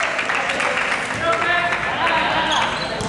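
Overlapping voices of players and onlookers calling out in a gym, with a basketball bouncing on the hardwood court.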